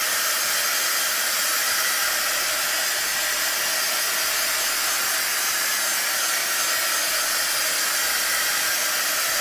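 Craft heat wand running steadily, its fan blowing hot air over a wet acrylic pour to burst the air bubbles in the paint.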